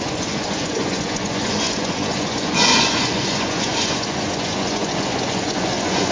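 Steady rain and wet-street traffic noise, with one brief louder swell about two and a half seconds in.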